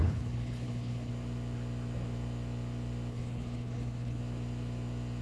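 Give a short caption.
Steady electrical mains hum.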